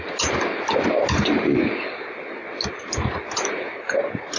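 Computer keyboard keys clicking as a line of code is typed: a quick, irregular run of keystrokes in the first two seconds, then a few scattered keystrokes.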